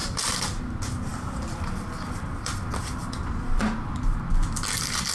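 Trading cards and pack wrappers being handled and sorted by hand: faint rustling and sliding of cards, two light clicks partway through, and more rustling near the end.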